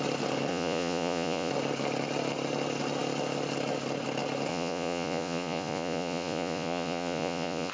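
Portable fire-sport pump's engine idling steadily on its base, waiting for the attack to start.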